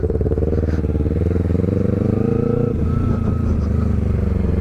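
Motorcycle engine running steadily at low revs, its pitch rising a little and falling back between about two and three seconds in.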